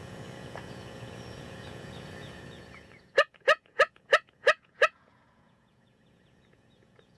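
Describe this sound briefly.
Turkey yelping: a quick run of six loud, evenly spaced yelps.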